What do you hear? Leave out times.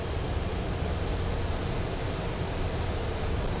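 Steady loud rush of airflow in a glider's cockpit on aerotow, even throughout, with a faint steady hum underneath.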